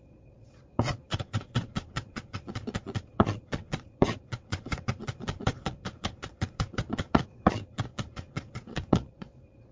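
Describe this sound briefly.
Chef's knife chopping red chili peppers on a wooden cutting board.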